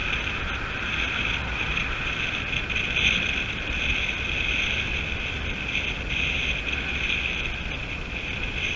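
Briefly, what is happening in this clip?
Steady riding noise of a road bike on the move.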